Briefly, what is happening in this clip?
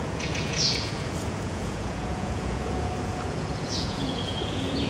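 Steady low outdoor background noise with a few short high bird chirps.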